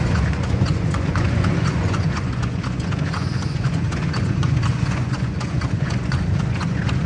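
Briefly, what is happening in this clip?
Horse's hooves clip-clopping steadily on a paved street as it pulls a kalesa (horse-drawn carriage), with a low engine rumble from traffic underneath.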